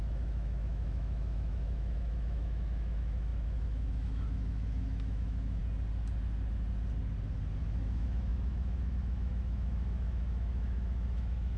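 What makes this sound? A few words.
engine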